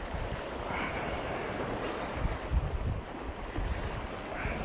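Wind buffeting the microphone, a gusty low rumble, over a steady hiss of sea water.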